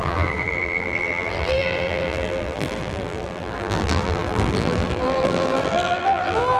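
Futsal ball being kicked and bouncing on a wooden hall floor, several sharp thuds scattered through, echoing in a large sports hall, with children's and adults' voices calling out over the play.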